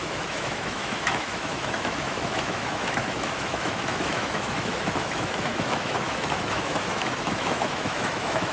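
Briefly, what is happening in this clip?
Heavy rain mixed with hail pelting down on the street and roofs: a dense, steady hiss, with a few sharper knocks standing out.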